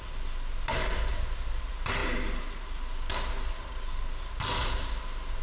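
A footvolley ball struck five times in a rally, about a second apart, each hit a sharp thud with a short echo in the hall.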